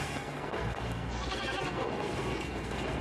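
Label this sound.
goat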